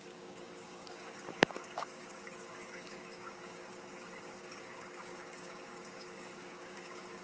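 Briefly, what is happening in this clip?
Fish tank's aeration bubbling and water trickling over a steady low hum from its pump. A sharp click.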